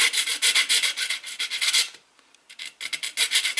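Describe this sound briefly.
Ultra-fine file rasping over leftover solder on a model locomotive's metal handrail stanchion.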